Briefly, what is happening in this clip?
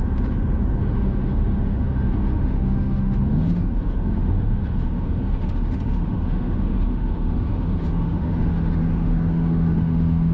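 Car engine and tyre noise heard from inside the cabin while driving at highway speed.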